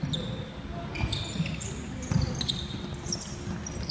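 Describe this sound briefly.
Basketball bouncing on a wooden gym floor during a game, a series of knocks that keep coming, with players' short shouts in a large, echoing hall.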